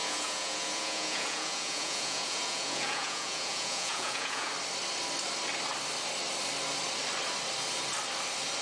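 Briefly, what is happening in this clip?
Facade paint-spraying rig running: a loud, steady hiss with an even mechanical hum underneath.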